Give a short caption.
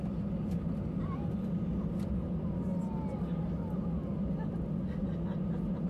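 Cabin noise of an Airbus A319 taxiing: a steady, loud low drone from the jet engines at idle thrust and the cabin air. Faint voices are heard under it.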